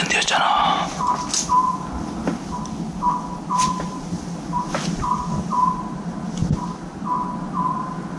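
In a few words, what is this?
whisper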